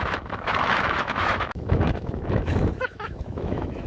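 Gusty wind buffeting the microphone: a loud, even rush with low rumbling swells that rise and fall.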